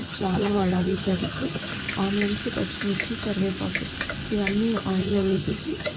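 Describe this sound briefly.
Chopped onions sizzling as they fry in hot oil in a stainless-steel pot, stirred with a steel spoon that scrapes and clinks against the pot.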